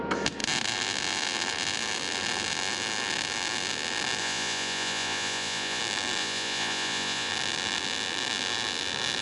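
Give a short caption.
Electric arc welding: the arc crackles and hisses steadily in three long runs.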